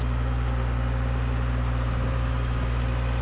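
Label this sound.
skid steer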